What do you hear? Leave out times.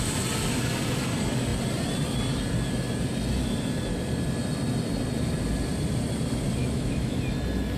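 Quadcopter's electric motors and propellers buzzing in flight, with a many-toned whine that shifts in pitch as it holds position and corrects.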